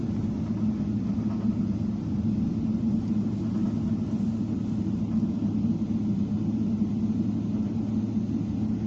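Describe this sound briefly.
Jet airliner cabin noise while taxiing: a steady low hum and rumble from the engines and the moving aircraft.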